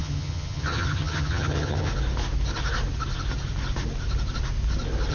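Fountain pen with an 18K gold medium nib writing cursive on notebook paper: soft, irregular scratching of the nib's strokes, with small ticks as it lifts and touches down.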